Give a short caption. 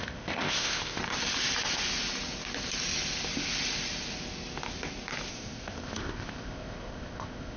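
Rice flour poured from a plastic bag into a stainless steel bowl.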